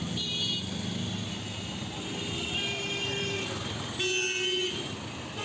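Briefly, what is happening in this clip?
Busy city road traffic: cars, taxis and motorbikes running past, with horns honking again and again in short blasts of several different pitches.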